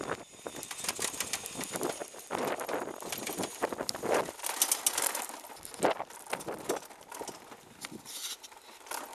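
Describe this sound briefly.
Electric scooter being ridden on an asphalt road.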